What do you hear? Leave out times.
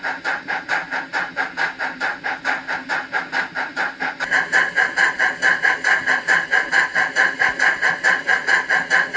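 Rapido Stirling Single model steam locomotive chuffing on a rolling road.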